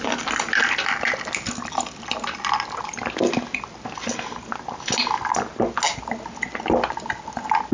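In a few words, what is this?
chewing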